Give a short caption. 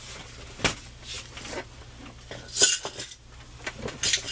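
Craft supplies clattering as a jumbled pile topples, one item knocking the next over: a handful of separate knocks and clinks.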